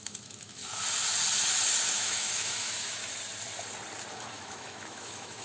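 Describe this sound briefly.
Boiled water poured from a steel vessel into a hot pan of ghee-fried basmati rice: after a faint frying sizzle with a few spatula clicks.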